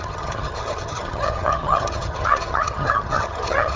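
Dogs barking in a quick run of repeated barks, starting about one and a half seconds in and going on, over a steady low rumble of wind on the microphone.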